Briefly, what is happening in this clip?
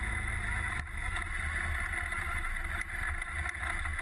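Redline Revolt off-road buggy's engine running under changing throttle, its pitch rising and falling as it accelerates and eases off.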